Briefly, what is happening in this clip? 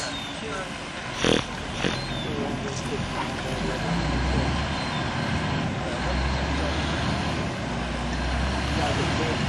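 Diesel engine of a small tug pushing a floating car-ferry pontoon.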